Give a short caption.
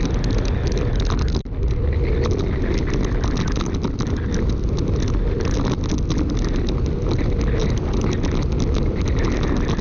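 Loud, steady wind rushing over the microphone of a camera on a bicycle descending at speed.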